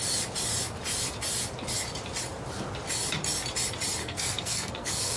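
Aerosol spray can fitted with a trigger handle, hissing in a quick series of short bursts.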